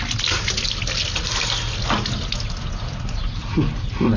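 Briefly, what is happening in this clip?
Water trickling and splashing as it is poured, used to cool the part so that the rubber and plastic inside don't burn in the brazing heat.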